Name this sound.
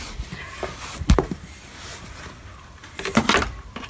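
phone handling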